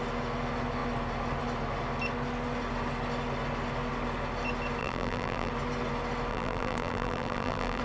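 Landini 65 Blizzard tractor's diesel engine running steadily at an even pitch while pulling a roller across a field.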